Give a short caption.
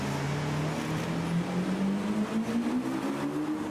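Lamborghini Aventador's 6.5-litre V12 engine revving and accelerating, its pitch climbing and falling several times, with abrupt breaks between takes.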